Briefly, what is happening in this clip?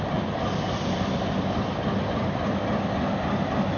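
Diesel-electric locomotive's engine running steadily as the locomotive moves slowly along the platform.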